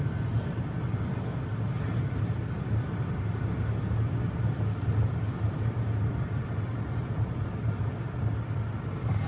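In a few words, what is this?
bus engine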